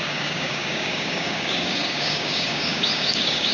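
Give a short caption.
Rolls-Royce Trent 7000 turbofans of an Airbus A330-900neo running at taxi power, a steady jet hum growing gradually louder as the airliner rolls closer.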